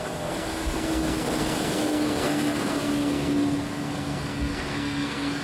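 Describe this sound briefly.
Performance powerboat running at speed as it passes.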